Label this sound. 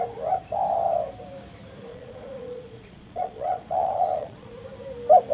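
dove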